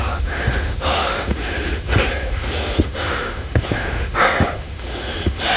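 A hiker breathing hard while climbing trail steps, about one heavy breath a second, with sharp footfalls and scuffs on the steps between them.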